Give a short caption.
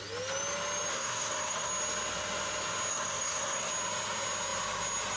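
Domestic canister vacuum cleaner providing the suction for a homemade paving-slab lifter.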